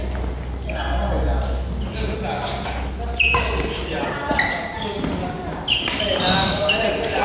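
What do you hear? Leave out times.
Badminton rally: rackets striking the shuttlecock in sharp, irregular hits, with sneakers squeaking on the wooden gym floor, all ringing in the echo of a large hall.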